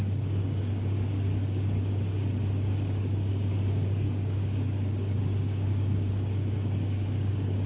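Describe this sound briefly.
Cabin drone of an ATR 72-500 turboprop in flight: its Pratt & Whitney PW127 engines and six-bladed propellers make a loud, steady low hum with an even rumble beneath.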